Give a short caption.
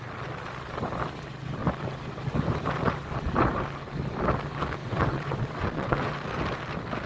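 Engine of a moving vehicle running steadily, heard from on board, with wind buffeting the microphone in short irregular gusts.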